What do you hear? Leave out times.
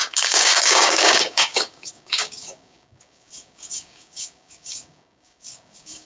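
A trading card pack's wrapper is torn open and crinkled.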